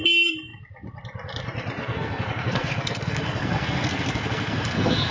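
Motorcycle engine running as the bike rides along a dirt track, growing louder after about a second and a half and then holding steady. It opens with a brief loud steady tone.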